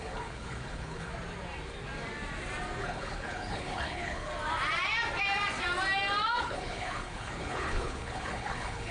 Qingshui St., Tamsui Dist. - Cries the market
Selling chicken sounds, Standing in front of convenience stores, The traffic sounds, Binaural recordings, Zoom H6+ Soundman OKM II
Danshui District, New Taipei City, Taiwan, November 2013